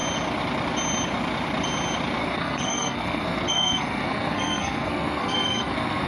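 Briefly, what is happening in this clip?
Truck engine running steadily while the hydraulic lifting system raises the exchangeable body off the chassis.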